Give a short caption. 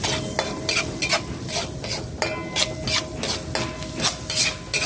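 Minced garlic sizzling in hot margarine in a metal wok while a spatula stirs and scrapes the pan.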